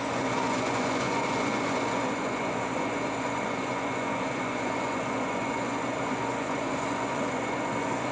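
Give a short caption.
Lucas model 41 horizontal boring mill running, a steady mechanical hum with gear whine.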